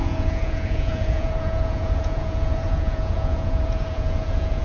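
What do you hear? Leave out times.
GE U40 diesel-electric locomotive's engine running steadily, a low rumble with a constant high whine over it.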